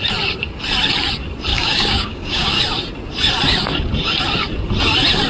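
Baitcasting reel being cranked to retrieve line: a soft mechanical whirr that swells and fades in regular pulses a little more than once a second, with a sharp click at the start.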